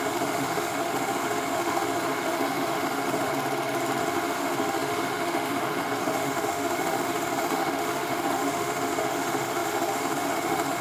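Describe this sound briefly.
Cine film projector running with a steady mechanical whirr, the only sound on a silent home movie as it was transferred.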